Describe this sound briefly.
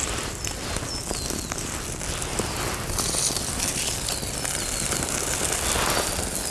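Birch bark tinder burning with a faint crackle and crinkle, with a few sharper snaps.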